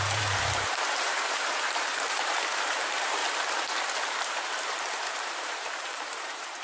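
Steady rain falling, a dense hiss with scattered drop taps, fading out slowly toward the end. A low held note from the cello piece cuts off about half a second in.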